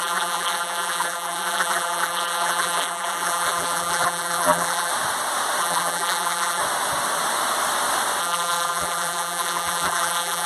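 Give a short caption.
Steady rain falling, an even hiss of drops that holds at the same level throughout.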